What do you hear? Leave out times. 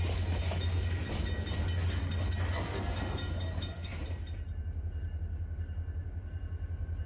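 Wood-chip hopper cars of a freight train rolling past at a crossing, steel wheels clicking and clattering over the rails with a heavy low rumble.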